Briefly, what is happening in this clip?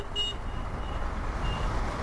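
Motorcycle riding in city traffic: steady rumble of engine and wind noise.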